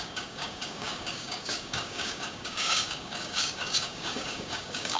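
Fine paintbrush dabbing and brushing paint onto a plastic model hull: faint, quick scratchy strokes a few times a second, a little louder near the end.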